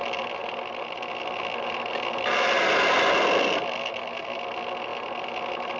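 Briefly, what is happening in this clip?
Electric key-cutting machine running.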